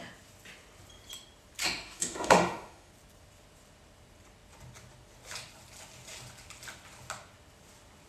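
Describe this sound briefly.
Cut flower stems and florist's materials being handled on a work table.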